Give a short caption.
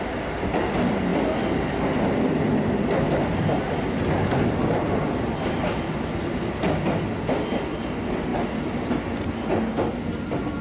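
Keisei 3000 series electric commuter train heard from inside the car, a steady rumble of wheels on rail with scattered rail-joint clicks.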